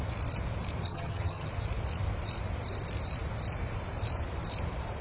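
Crickets chirping: a steady high trill with louder chirps about twice a second, over the steady rush of a valley stream.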